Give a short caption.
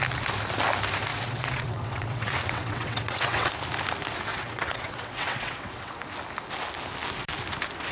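Rustling and crackling with many scattered small clicks, as of movement through dry leaf litter and handling close to the microphone.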